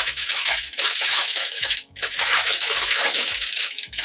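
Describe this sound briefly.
Brown kraft paper wrapping crinkling and rustling in a run of quick, irregular crackles as it is handled and pulled open around a book.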